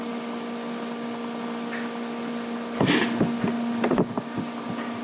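Steady electrical mains hum, with a few sharp computer mouse clicks about three seconds and four seconds in.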